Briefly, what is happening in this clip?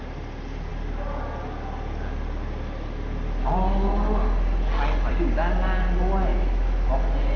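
Toyota GR Supra engine idling, heard at the exhaust as a steady low drone.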